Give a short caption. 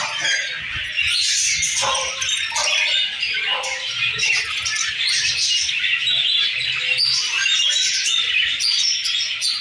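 A colony of budgerigars chattering and warbling, a dense continuous twitter of many birds at once.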